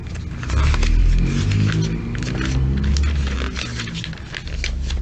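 Glossy catalogue pages being turned quickly by hand: a steady run of crisp paper flicks and rustles.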